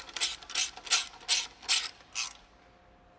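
Hand ratchet wrench clicking as a bolt is run down, about eight quick strokes a couple of times a second, stopping about two seconds in.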